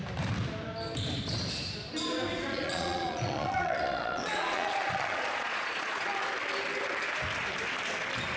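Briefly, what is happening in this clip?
Basketball game in a school gym: the ball bouncing on the hardwood floor amid the shouts and chatter of players and spectators, all echoing in the hall.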